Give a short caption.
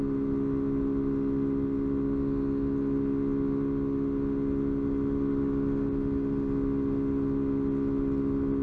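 Small motorcycle engine running steadily at an even cruising speed, its pitch holding level, with wind rumbling on the helmet-mounted microphone.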